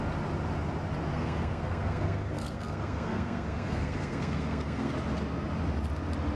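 Steady low rumble of road traffic and engines, with a few short clicks over it, the clearest a little under two and a half seconds in.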